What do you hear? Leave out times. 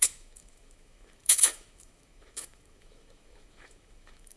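A person eating spicy instant noodles: slurping and chewing, with many small wet mouth clicks.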